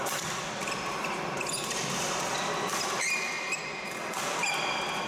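Badminton rally: several racket strikes on a shuttlecock and sneakers squeaking on the court floor, over the steady noise of a busy sports hall.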